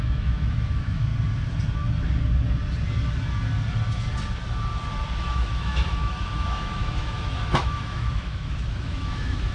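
Fendt 516 Vario tractor's 4.0-litre four-cylinder diesel running steadily, a low rumble with a steady whine above it. There is a single sharp click about seven and a half seconds in.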